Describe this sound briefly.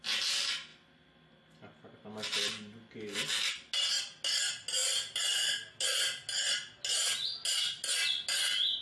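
Kitchen knife chopping fresh green herbs on a glass cutting board.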